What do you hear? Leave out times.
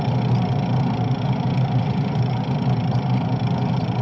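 Steady wind and road rumble on a bicycle-mounted camera riding at speed.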